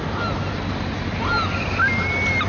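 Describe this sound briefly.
A flock of birds calling.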